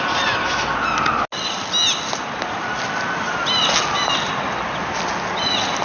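Small birds chirping outdoors in short, quick, repeated calls, several clusters after about a second in. Before that, a distant emergency siren wails, rising and falling slowly, with the sound cutting out for an instant at an edit.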